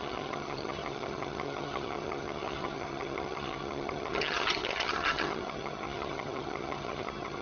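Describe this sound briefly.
Slide projector running with a steady fan hum.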